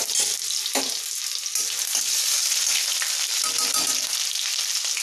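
Ginger-garlic paste sizzling in hot oil in a kadhai, a steady hiss of frying, with a few knocks of the stirring spoon against the pan.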